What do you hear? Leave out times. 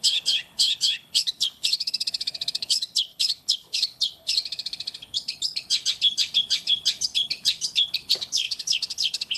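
Caged long-tailed shrike (cendet) singing without a break in a fast, rapid-fire stream of chattering notes.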